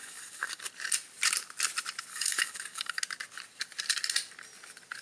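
Small plastic Pip-Boy 2000 Mk VI kit part being worked by hand: a run of quick, irregular clicks and clacks as its pop-up mechanism is tried out.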